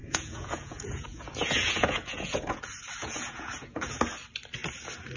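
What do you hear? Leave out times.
Pages of a hardcover picture book being opened and turned: paper rustling and swishing, with scattered clicks and light knocks of handling.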